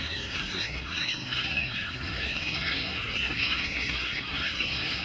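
A large flock of gulls calling all at once: many overlapping squeals and rapid laughing trills, over a low steady rumble.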